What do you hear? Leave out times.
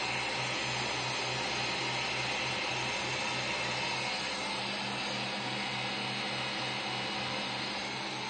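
Milling machine cutting a metal rod with a small end mill under flood coolant: a steady machining noise with a low rhythmic pulse.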